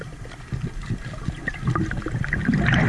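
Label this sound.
underwater bubbles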